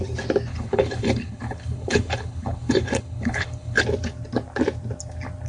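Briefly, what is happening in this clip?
Close-up mouth sounds of a man chewing and swallowing, with sips through a plastic straw from a fountain-drink cup.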